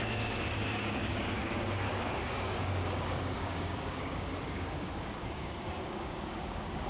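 Propeller aircraft flying low overhead in a flypast: a steady low engine drone that fades as they pass, while a faint high tone sinks slowly in pitch.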